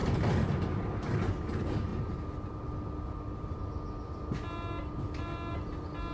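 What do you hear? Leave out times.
Adtranz GT6N low-floor tram at a stop: a thump.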